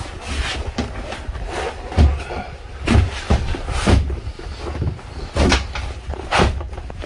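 A string of about six knocks and thumps as cushions and fittings are moved about in a small boat cabin, over a low rumble of handling noise.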